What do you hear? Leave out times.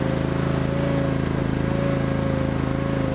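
Ingersoll 7020L garden tractor engine running steadily.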